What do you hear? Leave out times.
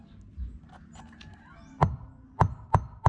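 Steel claw hammer striking the heated end of a stainless steel rod on a rusty block used as an anvil, flattening the tip.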